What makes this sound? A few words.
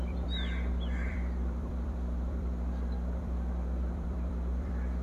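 bird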